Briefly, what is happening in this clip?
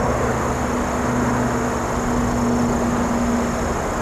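Insects calling in a steady, continuous high trill, over an even low rush of background noise.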